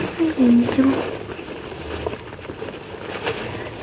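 A guinea pig eating hay: faint crunching and rustling of dry hay as it pulls and chews strands. A brief soft murmur of a voice comes in the first second.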